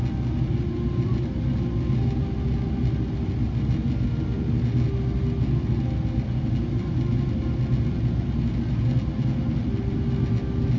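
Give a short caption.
Steady low rumble of cabin noise inside a Boeing 777-300ER airliner in flight: its GE90-115B turbofan engines and the airflow past the fuselage, even throughout.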